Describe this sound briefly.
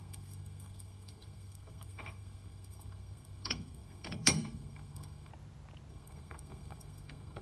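Metal clicks and clanks of a lathe's six-jaw chuck being handled and turned by hand as a part is clamped in its jaws.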